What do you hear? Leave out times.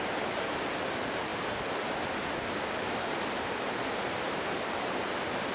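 Waterfall pouring over rocks into a rushing mountain stream: a steady, even rush of white water.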